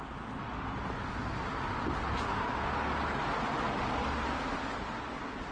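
A car passing by on the street, its tyre and engine noise swelling to a peak mid-way and fading away over a few seconds. A single sharp knock sounds about two seconds in.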